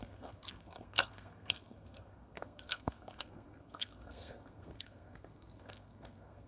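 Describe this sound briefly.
A person chewing and biting into chicken-leg curry and rice eaten by hand, picked up by a lapel microphone, with many sharp mouth clicks at irregular intervals.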